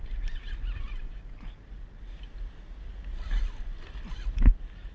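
Water slapping and lapping against a jetski hull at sea, under a steady low rumble, with one sharp knock on the craft about four and a half seconds in.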